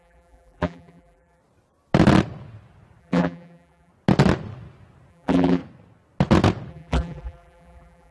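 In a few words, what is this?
fireworks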